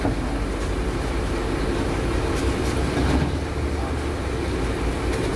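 Steady low drone of a running truck engine, with a held mid tone over a low hum, and a few faint knocks and scrapes about halfway through.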